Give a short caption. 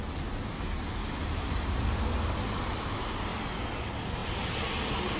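Tractor-trailer's diesel engine and tyres rumbling steadily as the truck drives slowly past.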